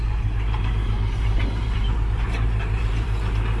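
Steady low engine drone, heard from inside a vehicle's cab.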